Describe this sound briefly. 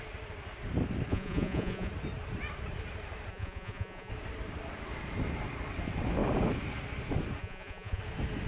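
Roadside outdoor background noise.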